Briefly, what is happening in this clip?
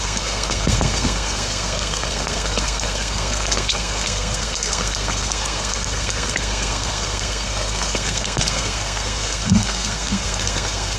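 Steady rain falling on forest leaves, a constant hiss broken by irregular sharp drips.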